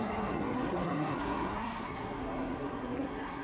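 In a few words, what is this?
freight train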